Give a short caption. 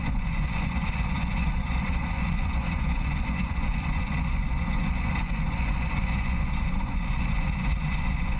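Road King motorcycle cruising steadily at highway speed, with the engine running under heavy wind and tyre noise.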